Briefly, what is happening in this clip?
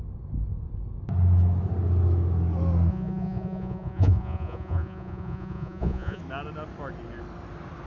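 Car engine and road rumble heard from inside the cabin as the car rolls slowly.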